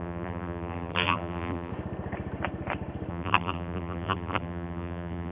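Motorcycle engine idling with a steady, rapid, even putter, with a few light clicks and knocks over it.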